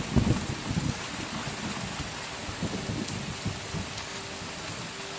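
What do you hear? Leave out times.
Steady heavy rain.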